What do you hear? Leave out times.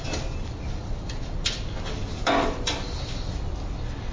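Scattered metal clicks, knocks and scrapes from hand work on a garden tractor's muffler and exhaust pipe.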